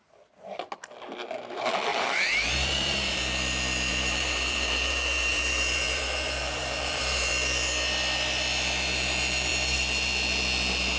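Handheld dual-action orbital polisher spinning up about one and a half seconds in with a rising whine, then running steadily under load as it cuts paint with a coarse compound on a pad, and winding down near the end. This is the first, coarse compounding step on oxidised single-stage paint.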